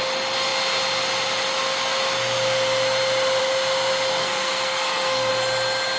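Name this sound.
router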